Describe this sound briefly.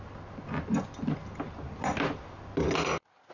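Metal wrench clicking and knocking on a nut fitted through the top of a plastic 50-litre tank as it is tightened.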